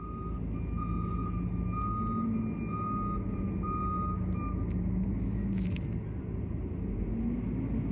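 Rear-loader garbage truck's engine running with a wavering pitch while its backup alarm beeps about once a second for the first five seconds, then stops. A brief sharp click sounds near the six-second mark.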